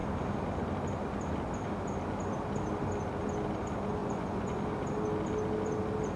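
A night insect chirping in a regular high pulse, about three chirps a second, which stops shortly before the end. Underneath is a steady background rush with a faint low hum that comes and goes.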